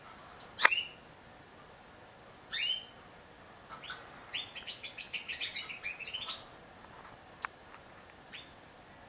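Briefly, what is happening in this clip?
Female canary singing in short, broken phrases: sharp falling chirps and brief runs of quick high twittering notes, with pauses between phrases.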